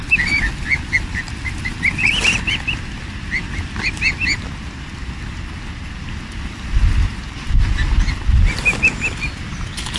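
Swan cygnets peeping in short, high chirps, in runs near the start, in the middle and again near the end. A few low thumps come about six and a half to eight and a half seconds in.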